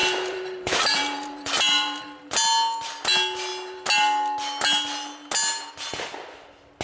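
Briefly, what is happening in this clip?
A rapid string of about two dozen pistol shots. Each shot is answered by the ringing clang of a struck steel target, and the plates ring at different pitches.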